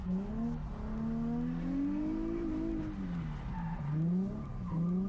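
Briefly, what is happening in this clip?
Nissan 350Z's V6 engine revving hard during a drift.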